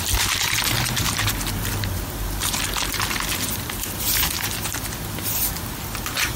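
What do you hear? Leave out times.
Hand-held spray bottle sprayed again and again, with short sharp squirts.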